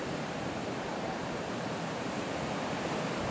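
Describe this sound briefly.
Caribbean Sea waves breaking on a rocky shore.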